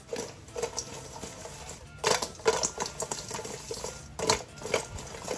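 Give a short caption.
Fried chicken wings tossed in a stainless-steel mixing bowl with butter: the wings slide and slap against the metal as the bowl is shaken, with several sharper knocks.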